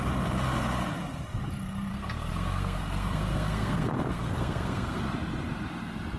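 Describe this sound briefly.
JCB 3DX Super backhoe loader's diesel engine working under load as it pushes soil with its front bucket, getting louder as it nears.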